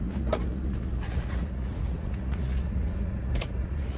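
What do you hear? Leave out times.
Hyundai Porter's 2.5-litre four-cylinder diesel running steadily at idle, heard from inside the cab, with sharp clicks of dashboard switches being pressed.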